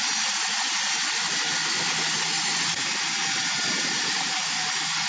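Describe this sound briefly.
Horizontal band sawmill running, its blade sawing lengthwise through a large squared timber: a steady high hiss over the machine's running.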